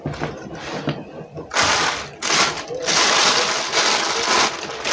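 Thin plastic bag crinkling and rustling as it is picked up and handled, loudest from about two seconds in until near five seconds.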